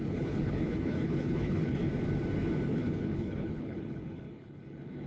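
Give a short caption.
Cabin noise inside a Boeing 737-800 taxiing.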